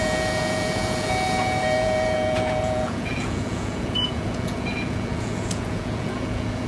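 Scania K230UB single-deck bus's 9-litre five-cylinder diesel engine and drivetrain running steadily under way, heard from inside the passenger cabin. A steady high whine sits over the engine noise for about the first three seconds.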